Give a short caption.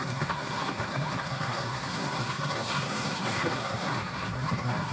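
Vehicle engine running with a steady low hum over a haze of road noise on a wet lane.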